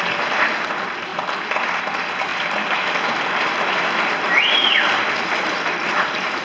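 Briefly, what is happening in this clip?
Audience applauding after a dance number.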